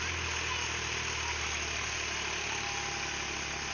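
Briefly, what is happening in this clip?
Tractor engine running while its tipping trailer dumps a load of sand, the sand sliding off with a steady hiss.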